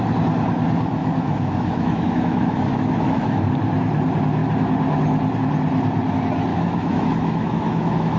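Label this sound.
boat engine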